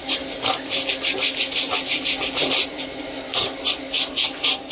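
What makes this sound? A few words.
griddle cooking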